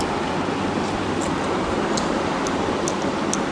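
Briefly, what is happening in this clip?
Steady hiss with scattered faint small clicks of people eating by hand: fingers mixing rice on plates and chewing.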